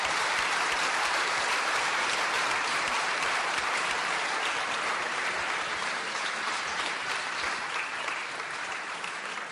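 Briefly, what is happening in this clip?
Audience applauding in a lecture hall: dense, steady clapping that starts abruptly, gradually thins out.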